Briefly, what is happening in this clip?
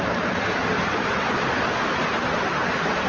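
Loud, steady rushing of water, an even noise without a break or change.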